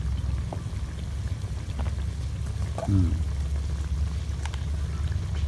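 Chicken pieces frying in oil in a large wok over a wood fire: a steady sizzle over a low rumble, with a few light clicks and a short falling cry about two and a half seconds in.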